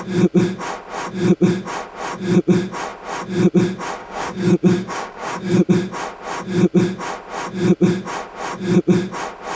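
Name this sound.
breath blowing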